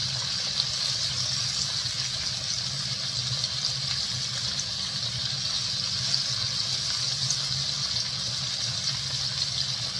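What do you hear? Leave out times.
Chicken livers deep-frying in hot oil: a steady sizzle of bubbling oil.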